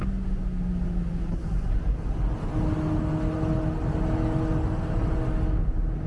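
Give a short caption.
McLaren 600LT Spyder's twin-turbo V8 pulling hard on track.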